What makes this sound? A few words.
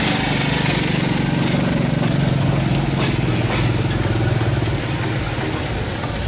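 engine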